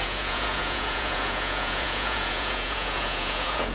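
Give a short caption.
CNC plasma cutter's torch cutting through a metal plate.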